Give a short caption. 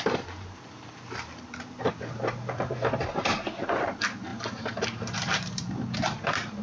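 A sealed box and pack of football trading cards being opened by hand: irregular tearing and crinkling of cardboard and plastic wrapper, with sharp crackles and rustling as the cards are pulled out.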